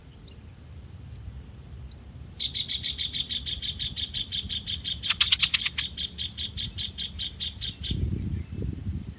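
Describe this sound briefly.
Streak-eared bulbul nestlings begging: five bursts of rapid, high-pitched chirping.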